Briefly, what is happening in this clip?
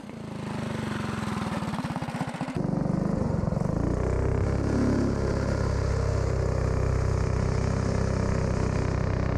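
Rally go-kart's stage-one Predator single-cylinder small engine running as the kart drives laps, heard from the edge of the track.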